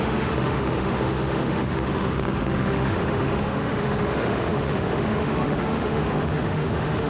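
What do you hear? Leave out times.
Suzuki SV650's V-twin engine running under load at highway speed, its pitch climbing as it accelerates.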